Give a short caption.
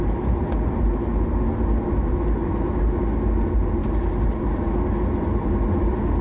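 Cabin noise of a Boeing 737 MAX 8 taxiing: a steady, loud rumble from the CFM LEAP-1B engines at idle and the airliner rolling over the taxiway.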